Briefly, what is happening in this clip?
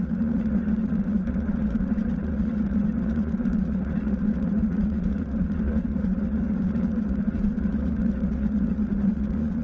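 Steady wind and road rumble picked up by a bike-mounted camera as a mountain bike with knobby tyres rolls along an asphalt street, with a steady low hum.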